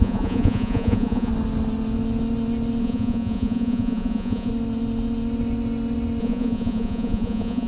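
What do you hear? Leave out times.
Quadcopter's electric motors and propellers whining at a steady pitch in flight, heard from the camera on the craft.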